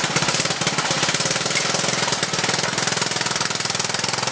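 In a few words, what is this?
small engine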